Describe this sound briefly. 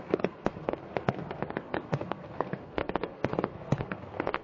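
Starmine fireworks barrage.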